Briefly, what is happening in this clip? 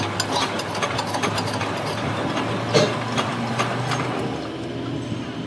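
Portable boring machine turning a boring bar in the bearing bore of a differential gearbox housing.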